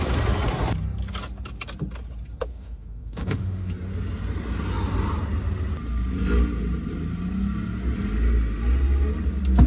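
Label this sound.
car engine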